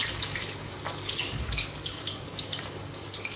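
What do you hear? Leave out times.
Hot oil sizzling and crackling around battered water lily petal fritters (pakoras) frying in a pan: a steady hiss with many small, irregular pops.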